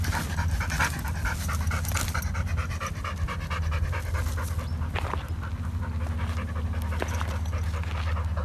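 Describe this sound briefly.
Young Kangal dogs play-fighting: panting.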